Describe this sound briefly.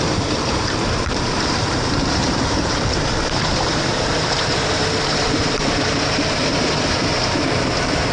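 Small motorboat under way: a steady engine drone mixed with the rush of water against the hull, with a few sharp knocks along the way.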